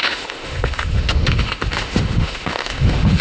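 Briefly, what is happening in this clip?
Irregular gusts of wind rumbling on the microphone, with crunching footsteps on gravel and snow.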